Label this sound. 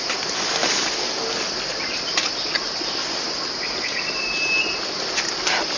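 insect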